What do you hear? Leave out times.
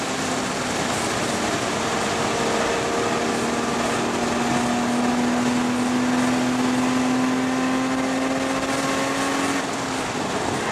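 Toyota Supra MKIV's 2JZ-GTE twin-turbo straight-six, heard from inside the cabin while being driven hard on track.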